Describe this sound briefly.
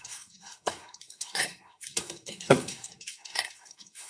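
Close-up crunching of caramel popcorn being chewed, in irregular crackles.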